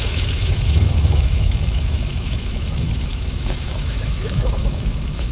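Water running in a steady stream, as from a bathroom tap.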